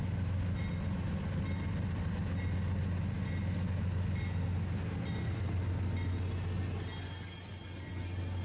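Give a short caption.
Amtrak diesel locomotives running close by with a steady low drone, the trailing GE B32-8WH's engine loudest.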